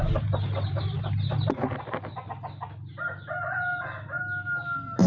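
Chickens clucking, with a sharp click a little under one and a half seconds in, then a rooster crowing: a long call held for about two seconds, sinking slightly at the end.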